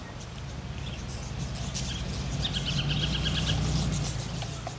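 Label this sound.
4WD engine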